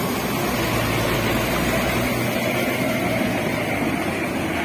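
Diesel engines of heavy tanker trucks, the nearest a Mitsubishi Fuso, pulling slowly in low gear: a steady low engine drone.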